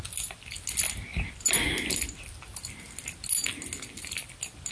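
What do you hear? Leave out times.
Maine Coon cat eating a piece of fried chicken: faint, irregular crunching and sharp clicks as it chews and tears at it.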